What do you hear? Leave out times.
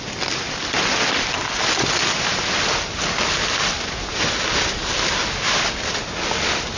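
A single sharp crack as a leafy branch is cut from the tree.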